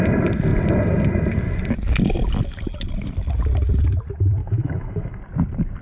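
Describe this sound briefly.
Underwater camera audio on a shallow reef: muffled water rumble and gurgling with many irregular clicks and knocks.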